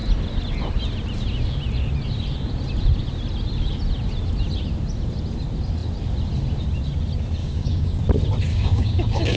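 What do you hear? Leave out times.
Many small birds chirping continuously over a steady low rumble, with a few sharp thumps.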